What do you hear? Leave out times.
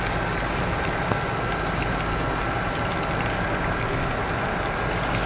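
Masala-coated fish pieces deep-frying in hot oil: a steady sizzle with small crackles and pops.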